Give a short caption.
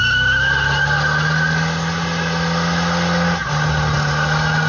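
Muscle car doing a burnout: the engine is held at high revs while the spinning rear tyres squeal steadily.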